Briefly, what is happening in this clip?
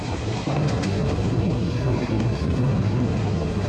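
Indian Railways passenger coach running along the track, a steady loud rumble of wheels on rails heard right beside the coach from its open doorway.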